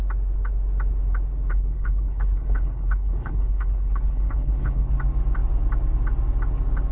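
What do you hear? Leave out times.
Semi-truck's diesel engine droning inside the cab.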